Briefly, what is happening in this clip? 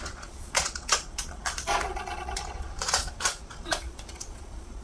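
Light metallic clicks and clinks of terminal nuts being spun finger-tight onto the studs of LiFePO4 prismatic cells, seating against the busbars. The clicks are scattered and irregular.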